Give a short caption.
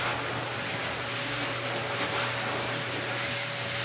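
Pet grooming hose dryer blowing steadily onto a dog's coat: a loud rush of air over a constant motor hum.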